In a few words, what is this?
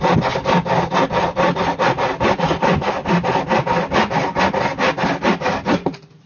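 hand saw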